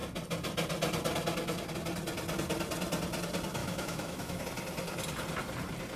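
Russell 12-36 HP steam traction engine (7.5 in bore, 10 in stroke) running with its flywheel spinning fast, the engine beating in a quick, even rhythm. The sound gets louder right at the start and then holds steady.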